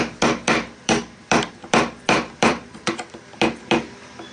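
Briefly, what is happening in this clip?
Hammering on wood.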